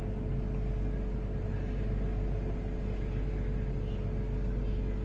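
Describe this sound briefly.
Passenger train running on the line: a steady rumble of wheels on rail with a constant hum.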